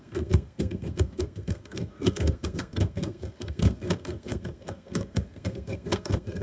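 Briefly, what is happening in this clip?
Goso cross lock pick clicking and rattling in a cruciform cross-cylinder lock as it is plunged back and forth under counterclockwise tension.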